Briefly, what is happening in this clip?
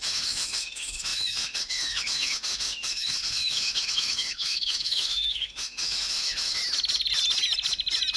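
Sooty-headed bulbuls (kutilang) calling noisily and agitatedly, mixed with the chirps of many small birds in a dense, continuous chorus.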